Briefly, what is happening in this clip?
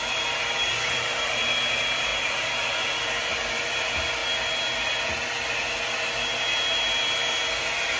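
Revlon One-Step hot-air brush running steadily on its fan and heater: a constant rush of blown air with a thin, high whine from the motor.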